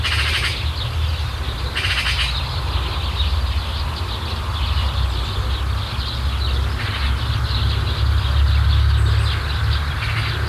a group of birds occupying a bunch of bushes nearby.
Poznan, Poland, 1 November 2014